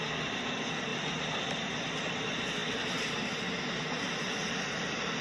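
LEGO toy trains running on plastic track: a steady whirring from their small electric motors and wheels, holding an even level throughout.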